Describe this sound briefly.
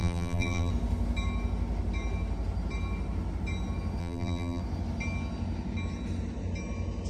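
Amtrak F59PHI diesel locomotive's bell ringing steadily over the low rumble of its EMD 710 engine as the Capitol Corridor train pulls in along the platform and slows to a stop.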